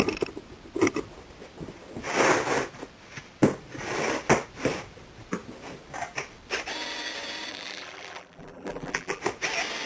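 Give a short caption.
A wooden canvas stretcher frame being handled on a wooden workbench.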